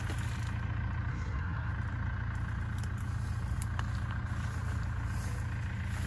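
Small tractor engine idling steadily, a low even hum.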